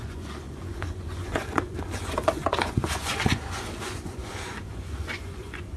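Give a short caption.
Cardboard box rustling, scraping and tapping as a cat moves and paws around inside it: irregular light knocks and crinkles.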